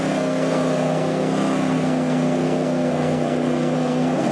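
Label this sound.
truck engine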